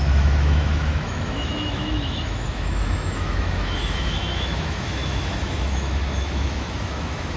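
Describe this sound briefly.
Steady outdoor city ambience of distant road traffic, with low rumbles of wind buffeting the microphone now and then.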